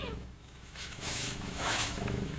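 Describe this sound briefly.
Mother cat purring steadily while her newborn kittens nurse.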